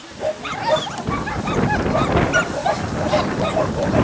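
A small dog yapping repeatedly in quick, short barks, with a low rumble underneath from about a second in.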